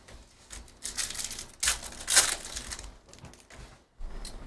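A stack of glossy Topps Chrome baseball cards being flipped through by hand, the cards sliding against each other in a few short rustles.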